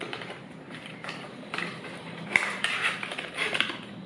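Small paperboard product box being opened and handled, with the serum bottle slid out of it: a string of scrapes, taps and rustles of cardboard.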